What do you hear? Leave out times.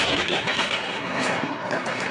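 Firecrackers bursting in a rapid, irregular string of sharp bangs.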